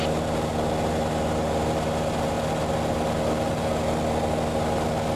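Cessna 172's piston engine and propeller droning steadily in cruise, heard from inside the cabin.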